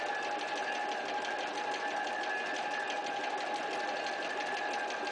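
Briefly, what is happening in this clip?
Electric motor running steadily at constant speed: a steady whine over a fast, fine rattle.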